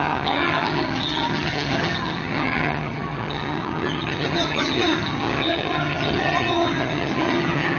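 A basketball being dribbled and bounced on a painted court floor during a game, a run of short thuds, under a steady layer of spectators' voices and shouts.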